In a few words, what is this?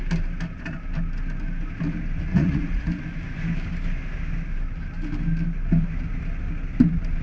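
boat engine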